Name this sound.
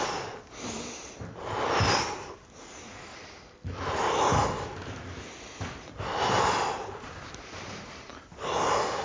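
breathing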